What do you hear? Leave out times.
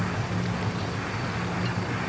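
Outdoor background noise with a steady low engine-like hum.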